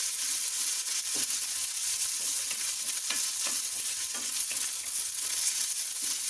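Chopped onions and ginger-garlic paste sizzling in oil and butter in a metal kadhai, with a steady high hiss. A spatula stirs and scrapes across the pan bottom in short strokes every second or so.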